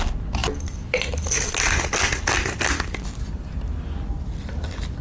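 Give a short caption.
A metal spoon scraping the seeds and stringy pulp out of a raw halved spaghetti squash in short repeated strokes.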